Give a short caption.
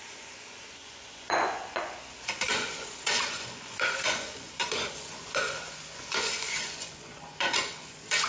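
A spoon stirring diced eggplant into onions and garlic sizzling in olive oil in a stainless steel pot.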